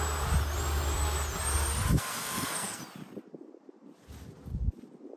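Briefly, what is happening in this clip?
Sun Joe SWJ800E 6.5-amp electric pole chainsaw running as it cuts tree branches.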